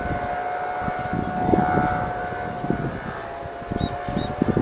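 Distant paramotor engine running as a steady high hum, with wind gusting on the microphone.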